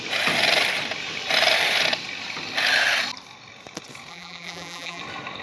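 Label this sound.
toy motor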